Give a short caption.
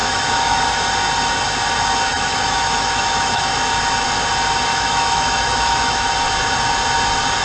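Handheld hair dryer running steadily, blowing warm air into a phone's USB-C charging port to dry out moisture, a constant rush of air with a steady whine.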